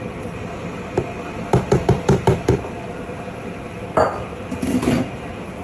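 Kitchenware knocking: a quick run of six hard knocks, then about a second and a half later a single louder knock with a short ring.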